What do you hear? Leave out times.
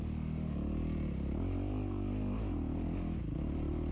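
Off-road dirt bike engine running hard, heard from a camera on the bike or rider; its pitch keeps rising and falling with the throttle through the whole stretch, with a few sharp drops where the rider backs off.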